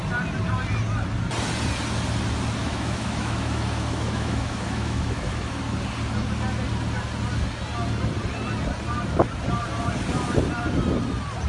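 Outboard engines of an RNLI Atlantic 85 inshore lifeboat running as it pulls away through the water: a steady low hum, with a louder rushing hiss that sets in suddenly about one and a half seconds in. Faint crowd voices are heard in the background.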